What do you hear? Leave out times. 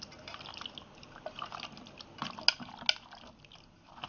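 Wet squelching of a hand kneading raw chicken pieces into a thick yogurt-and-spice marinade in a metal pot: an irregular run of small smacks and clicks.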